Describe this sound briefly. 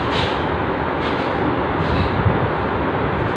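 Steady rushing background noise with no voice.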